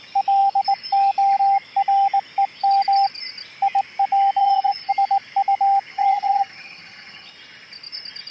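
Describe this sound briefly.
Morse code radio signal: a steady tone keyed on and off in dots and dashes, sent in several bursts.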